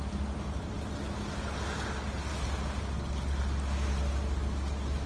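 Wind buffeting the microphone over water lapping, with a steady low engine hum from a harbour ferry crossing the water.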